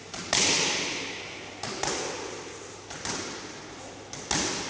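Boxing gloves smacking into focus mitts in a run of punches, some in quick pairs, each impact ringing out in the hall.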